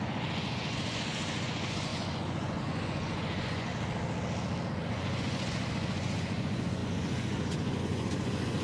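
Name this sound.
train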